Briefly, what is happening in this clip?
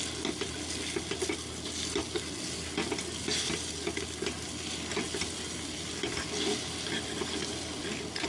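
Beaten egg sizzling in a hot frying pan on high heat while being stirred quickly with chopsticks, with many quick clicks and scrapes against the pan.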